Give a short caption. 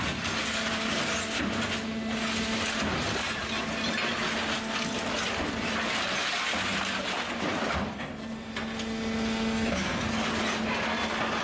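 Mixed steel scrap clattering and crunching as it is fed to, pressed and cut in a Kajman Automatic 700 hydraulic scrap shear, with sharp metallic bangs now and then. A steady machine hum runs underneath.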